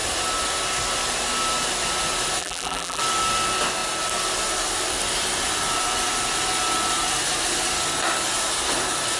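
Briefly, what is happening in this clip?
Roomba robot vacuum running on a hardwood floor.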